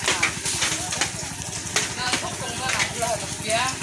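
Bare feet splashing and squelching in shallow muddy water, a string of irregular short splashes.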